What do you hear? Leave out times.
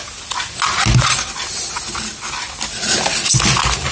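Hands handling a packaging tray while prying a small remote out of its slot: scattered soft knocks, scrapes and faint squeaks.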